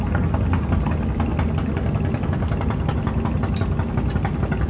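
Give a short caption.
A boat's engine idling steadily with a rapid, even knocking beat.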